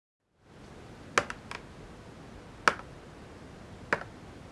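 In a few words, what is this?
ticking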